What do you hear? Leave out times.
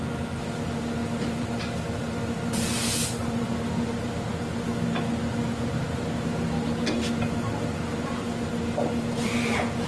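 Metal parts and hand tools clinking and scraping as crash bar bolts are fitted to a motorcycle frame.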